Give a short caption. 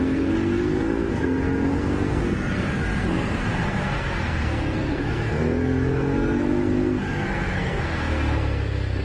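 Ducati Hypermotard 950 SP's L-twin engine, remapped and breathing through a Dekat aftermarket exhaust, heard on board while riding.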